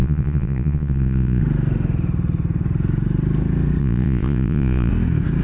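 Triumph Speed 400's single-cylinder engine idling in even pulses, then revving as the bike pulls away from a stop. Its pitch rises, drops at an upshift about three seconds in, and climbs again.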